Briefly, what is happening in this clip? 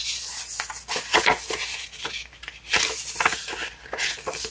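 Sheets of sticker paper and patterned scrapbook paper rustling and crinkling as they are handled, fanned out and shuffled through.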